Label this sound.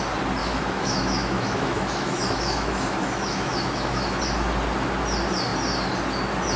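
birds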